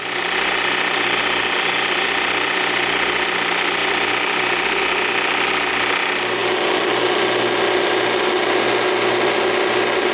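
Kalamazoo belt sander's motor starting and spinning up to speed, then running steadily while the edges of a thin cedar board are sanded against the belt. The sound shifts slightly about two-thirds of the way through.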